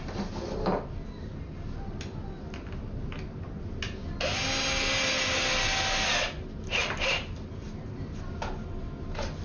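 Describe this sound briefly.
Wooden planks and parts being handled.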